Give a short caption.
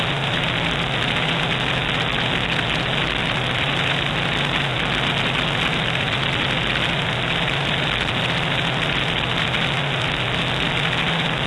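Single-engine light aircraft's engine and propeller droning steadily in cruise, heard from outside the cabin with a heavy rush of wind over the microphone.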